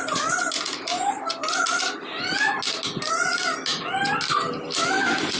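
A metal spanner clicks against a nut and bolt as the nut is tightened, in sharp irregular clicks. Behind it a bird chirps over and over, about two short rising-and-falling chirps a second.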